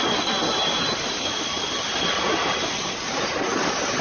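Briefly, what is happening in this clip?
Steady loud hiss of running machine-shop machinery.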